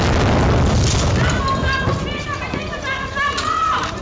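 A tear gas shell going off on the road with a sudden loud boom that trails off over about a second and a half, followed by high-pitched shouting.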